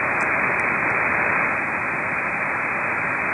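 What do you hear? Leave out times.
Icom IC-7610 receiver's band noise on 20-metre upper sideband: an even hiss, cut off above the 2.4 kHz receive filter, with no signal on the frequency.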